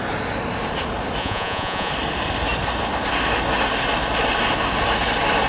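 Handheld propane torch flame burning with a steady hiss, growing slightly louder, as it heats a twisted copper cable splice so solder will flow into the joint.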